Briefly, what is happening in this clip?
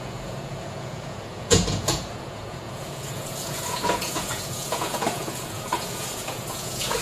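Mussels cooking in a frying pan on a gas stove, with a steady low hiss. Over it come scattered sharp clinks and clatters.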